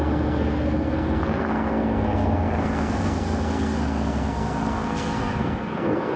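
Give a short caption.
ZIL 131 6x6 truck's engine running hard under load as it crawls and climbs over rough ground, its pitch rising and falling. Several bursts of hissing air come from the air brakes.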